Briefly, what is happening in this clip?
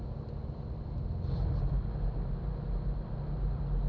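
Jeep Wrangler engine running at low trail speed, heard from a camera mounted on its hood, with tyres rolling over dirt: a steady low rumble.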